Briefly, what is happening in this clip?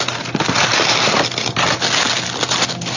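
Hands working a clip-lock plastic food container, with the latches and lid clicking and snapping, and a plastic cereal bag crinkling. Dry cereal squares pour into the container in rustling, rattling rushes.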